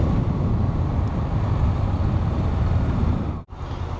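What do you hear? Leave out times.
Honda CBR500R's two-cylinder engine running under way, mixed with a heavy rush of wind noise.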